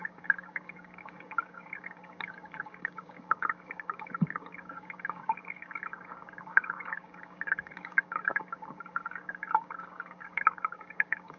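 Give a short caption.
Stream water trickling and bubbling, heard underwater through a GoPro in its waterproof housing: a dense, continuous patter of small bubbling pops over a faint steady low hum.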